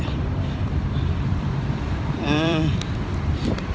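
Steady low rumble of outdoor city background noise, with a brief wavering voice about two and a half seconds in.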